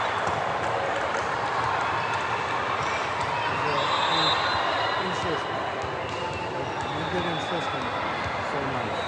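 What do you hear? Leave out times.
Echoing gym din of a volleyball match: many overlapping voices of players and spectators, with repeated short high squeaks and a few sharp ball impacts on the hardwood court.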